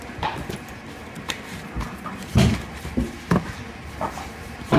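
Scattered sharp taps and slaps, about seven in five seconds with the loudest near the end, from hands working a stack of paper sheets and a glue brush on a workbench while pasting paper.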